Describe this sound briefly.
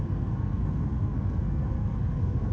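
Steady low rumble of engine and airflow noise inside the cabin of a Boeing 737-800 airliner, with a faint high hum.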